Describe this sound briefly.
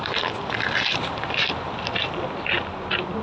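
Footsteps crunching on gravel.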